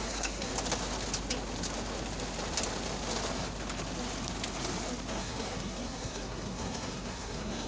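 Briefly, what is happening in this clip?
Heavy rain drumming on a car's roof and windshield, heard from inside the cabin, with scattered sharp ticks of drops striking the glass. A steady low rumble of the moving car runs underneath.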